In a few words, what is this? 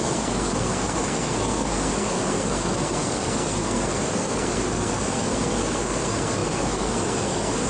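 background noise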